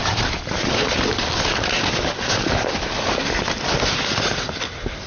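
Hands rummaging through a nylon backpack pocket: irregular rustling and scraping of the bag's fabric and the things inside it, with close handling noise on the microphone.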